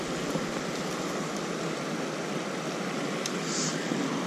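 Water pouring over a spillway weir into the pool below, a steady rushing, with a few faint clicks and a brief high hiss near the end.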